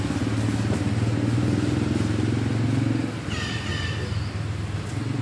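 A newborn macaque gives one short, thin, high-pitched squeak about three and a half seconds in, over a faint steady low hum.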